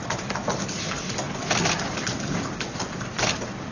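Scattered, irregular clicks and taps over a faint room hum, with a couple of louder clicks about two and three and a half seconds in.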